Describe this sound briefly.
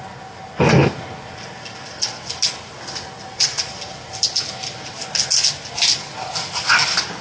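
Small clicks and rustles of a plastic bag being handled as tiny diamond-painting drills are poured into a small bottle.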